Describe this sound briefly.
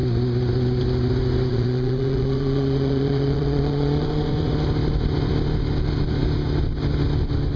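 Motorcycle engine running under way at a steady speed, its pitch slowly rising and falling through the bends, with steady wind rush over the microphone.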